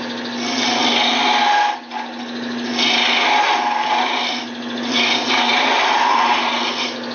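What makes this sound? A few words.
wood lathe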